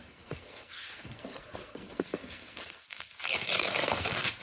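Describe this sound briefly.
Hands picking at and tearing the plastic packing tape on a woven polypropylene sack bale, with crinkling plastic.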